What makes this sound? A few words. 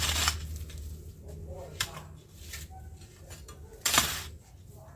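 garden tool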